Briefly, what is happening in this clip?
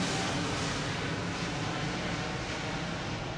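Airbus A320neo's Pratt & Whitney PW1100G geared turbofan engines at climb thrust: a steady jet roar that slowly fades as the airliner climbs away, its high hiss thinning out first.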